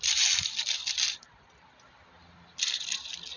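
Aerosol can of brake cleaner spraying onto a removed fuel injector in two hissing bursts, the first about a second long just after the start and a shorter one about three seconds in.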